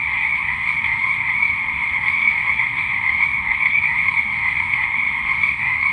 Soundscapes > Nature
Nature recording in the redwoods using Tascam dr-05 field recorder